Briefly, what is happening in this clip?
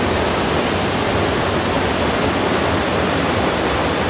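Steady roar of a waterfall's rushing water.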